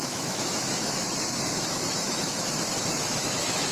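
Steady rushing of river water pouring over a small weir.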